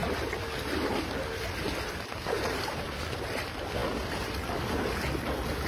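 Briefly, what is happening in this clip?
Steady, even rush of wind and water noise around floodwater.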